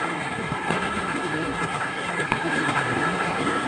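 Electric mixer grinder running, its steel jar grinding soaked rice and dal into dosa batter: a loud, steady whir. It is run in short bursts rather than continuously, since running it all at once heats the motor.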